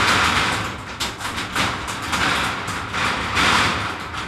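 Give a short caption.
Hooves of a loose herd of horses striking the deck of an old steel railway bridge as they trot across: many quick, irregular knocks overlapping one another.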